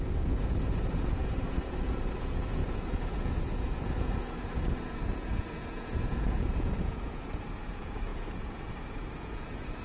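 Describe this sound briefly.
Traxxas X-Maxx electric RC monster truck driving, its brushless motor and drivetrain whining steadily under tyre and wind rumble picked up by the onboard camera.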